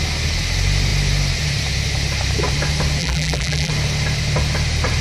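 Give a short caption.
Jeep Wrangler TJ crawling up a rock step, its engine a low, uneven rumble under a steady hiss.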